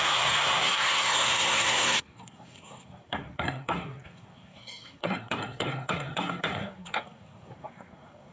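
Angle grinder grinding rust off old steel scissors, a steady loud grinding hiss that stops abruptly about two seconds in. Then come sharp metallic clicks and taps as the rusty scissors are handled, in two clusters.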